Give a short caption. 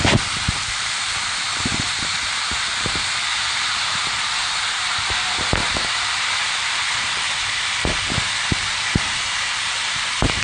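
KATO EH500 model train running along the layout track.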